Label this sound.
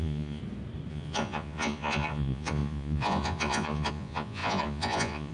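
wrench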